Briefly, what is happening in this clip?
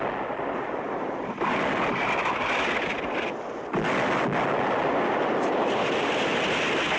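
Artillery barrage on a wartime TV soundtrack: shell explosions and gunfire in a dense, continuous din, cut by many sharp reports.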